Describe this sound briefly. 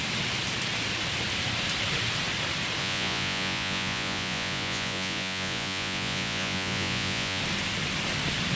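Steady rain falling, with low rumbles of distant thunder coming and going underneath.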